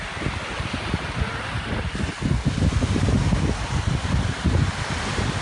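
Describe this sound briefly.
Wind buffeting the microphone in uneven gusts, over a steady wash of small waves breaking at the shore.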